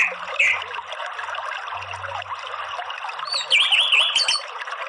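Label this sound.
thrush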